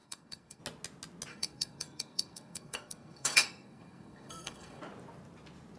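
Cutlery clinking against china plates and cups: a quick run of light clinks, about five a second, then one louder scrape a little past halfway, followed by a few softer clinks.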